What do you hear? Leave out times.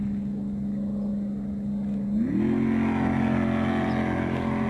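Boat engine running steadily.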